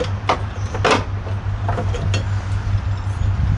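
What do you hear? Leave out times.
Nigerian Dwarf goat feeding from a metal tray on a milking stand.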